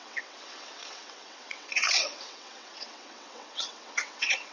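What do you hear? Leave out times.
Young macaques crunching and chewing crisp snack sticks: faint, scattered crisp crunches.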